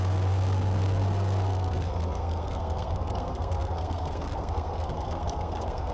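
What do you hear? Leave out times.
Car engine and tyre noise heard inside the cabin while driving at a steady speed: a steady low drone.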